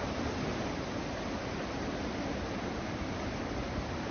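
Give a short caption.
Iguazu Falls' massive cascades pouring into the gorge: a steady, dense rush of falling water, heaviest in the low end.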